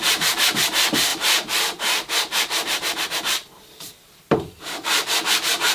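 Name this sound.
sandpaper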